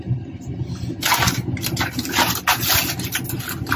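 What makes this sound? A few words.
handling noise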